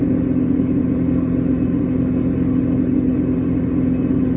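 A steady low hum with a constant pitch and its overtones, holding level without change.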